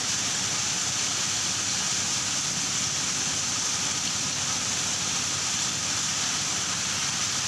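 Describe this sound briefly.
Corn mill running steadily: a loud, continuous drone of the engine driving it, with a constant grinding hiss, unchanged throughout.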